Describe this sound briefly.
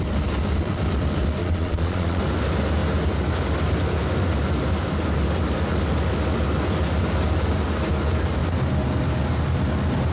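Steady engine and road rumble inside a moving coach.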